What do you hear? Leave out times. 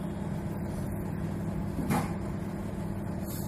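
LG MH-3948WC microwave oven running on a direct start with a steady low hum from its fan, turntable motor and transformer, with a few sharp knocks. It runs without heating the load: a no-heat fault.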